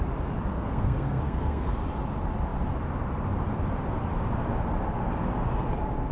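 Steady city street noise of road traffic passing along a busy avenue, with a brief faint high whine about half a second in.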